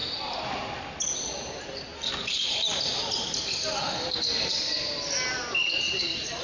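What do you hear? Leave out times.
Basketball game in a large gym: a ball bouncing repeatedly on the hardwood court, with players' voices calling out, all echoing in the hall.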